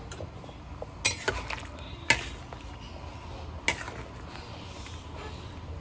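A cooking spatula knocking and clinking against the metal pan while a pot of sopas is stirred: four sharp knocks in the first half, the loudest a little before the middle.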